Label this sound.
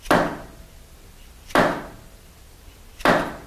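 hammer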